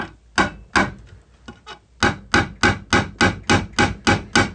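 Claw hammer tapping on the wooden back bow of a Windsor chair at a broken spindle stub, trying to knock the stuck piece out of its hole. A few spaced taps, then from about two seconds in a steady run of light, quick taps, about three or four a second.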